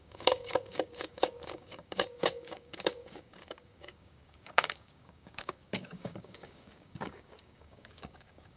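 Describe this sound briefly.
Small clicks, ticks and scrapes of plastic handling as a screw is turned out of a toy drum set's plastic base with a small screwdriver.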